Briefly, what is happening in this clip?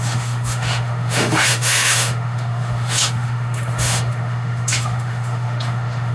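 Eating and food-handling sounds at a table: hands tearing roasted chicken and picking at food, with small clicks and rustles.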